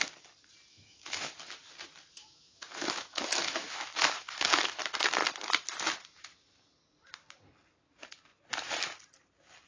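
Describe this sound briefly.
Plastic and foil snack wrappers crinkling and rustling in irregular bursts as packets are handled.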